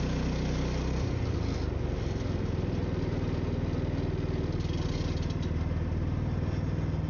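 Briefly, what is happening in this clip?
Gasoline engine of a Woodland Mills portable band sawmill running, with the band blade cutting through a small cherry log.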